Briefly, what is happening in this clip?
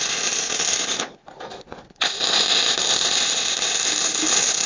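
Flux-core wire welding with a VEVOR MIG-130 welder.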